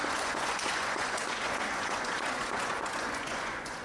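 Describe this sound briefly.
Audience applauding.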